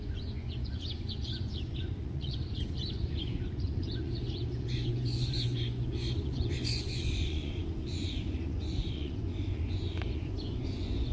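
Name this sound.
birds, train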